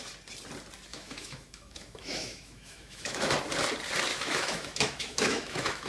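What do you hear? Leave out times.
Ferrets scrabbling over and burrowing into an empty chicken feed sack on a tiled floor: irregular rustling and crinkling of the sack, with claws skittering, coming louder in surges.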